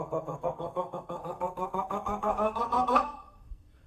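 A woman's voice holding one long wordless sound, a drawn-out hum or moan on a single pitch with a slight wobble. It rises a little near the end and stops a little over three seconds in.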